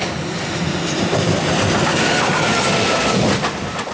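MÁV class 480 Bombardier TRAXX electric locomotive passing close by, its wheels rumbling and clacking over the track. A steady high whine sounds for about a second in the middle, and the sound drops away sharply just after four seconds.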